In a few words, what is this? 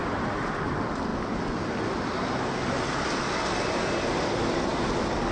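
road traffic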